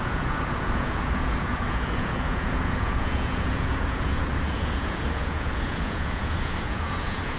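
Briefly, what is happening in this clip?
Steady outdoor city street noise, mostly a continuous low rumble of road traffic.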